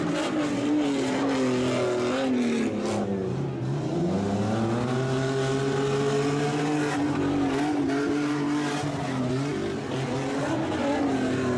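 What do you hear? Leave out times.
Race pickup truck engine revving hard, its pitch climbing and falling again and again as the throttle is opened and lifted around a dirt track. There is a deep drop in revs near the two-thirds mark before it climbs again.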